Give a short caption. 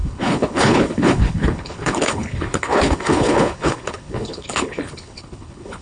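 Black hard plastic tool case of a McCraft cordless drill kit being opened and handled.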